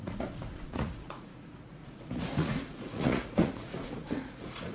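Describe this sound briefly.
Handling noises: irregular taps, knocks and short rustles of objects being moved about on a table.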